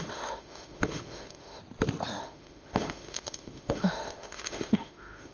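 An axe chopping a block of firewood: five sharp strikes about a second apart. A crow caws near the end.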